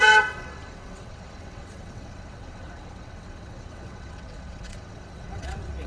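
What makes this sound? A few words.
car horn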